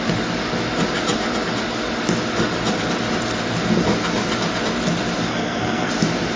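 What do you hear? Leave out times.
Coin scraping the coating off a scratch-off lottery ticket.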